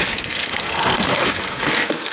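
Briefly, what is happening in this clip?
Mountain bike riding down loose volcanic rock: the tyres crunch and clatter over stones, and the bike rattles with irregular knocks over the bumps.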